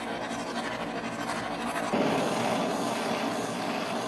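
Handheld butane canister blowtorch burning with a steady hiss as its flame heats a steel axe piece. The sound gets louder and fuller about two seconds in.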